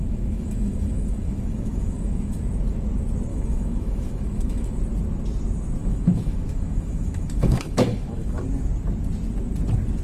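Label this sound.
boat deck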